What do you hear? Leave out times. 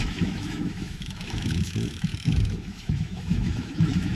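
Wind buffeting the microphone on a boat drifting on open water, with irregular low knocks.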